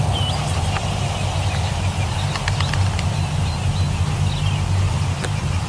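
A large flock of birds in the air, giving scattered short, high calls, over a steady low wind rumble on the microphone.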